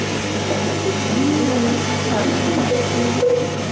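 Indistinct chatter of many people seated in a hall, voices overlapping with no single clear speaker, over a steady low hum. A brief louder voice rises out of it a little before the end.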